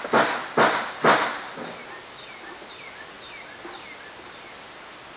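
A run of short, sharp hissing strokes, about two a second, ending about a second in, made during cleaning of the compressor's plastic shroud. A few faint high chirps follow.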